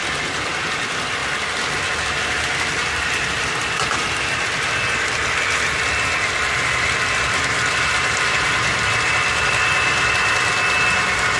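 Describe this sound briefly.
Model trains running on a layout: a steady whir of small electric locomotive motors and wheels rolling on track, with a thin high whine that swells and fades.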